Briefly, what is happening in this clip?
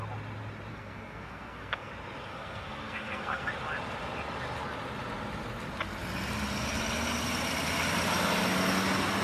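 Ambulance pulling away with its engine noise building.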